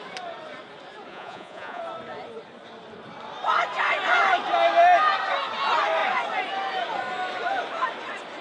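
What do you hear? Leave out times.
Boxing crowd: spectators' voices shouting and calling out over one another.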